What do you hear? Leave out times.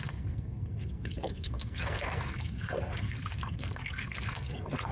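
Live catfish squirming in a plastic bucket: irregular wet slapping and sloshing. Later comes splashing from wading through shallow water.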